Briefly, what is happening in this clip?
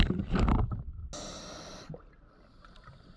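Underwater scuba diver's breathing through a regulator.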